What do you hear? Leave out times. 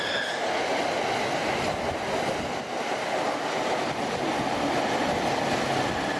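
A Tōkaidō Line electric commuter train runs into the platform with a steady rumble of wheels on rail.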